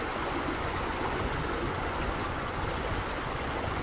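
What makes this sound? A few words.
running water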